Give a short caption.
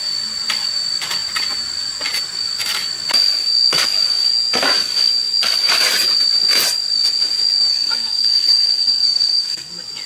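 A steady high-pitched insect drone that wavers slightly.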